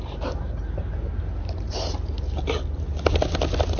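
A dog snapping its jaws at flying bugs: soft mouth sounds, then a quick run of sharp clicks about three seconds in.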